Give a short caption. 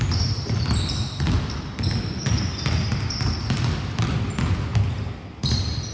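Several basketballs being dribbled and bouncing on a sports-hall floor at once, a dense, irregular patter of overlapping thuds. Short high squeaks of sneakers on the floor are mixed in.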